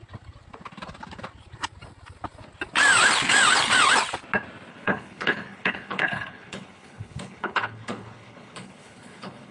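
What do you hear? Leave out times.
Hand tools working wood.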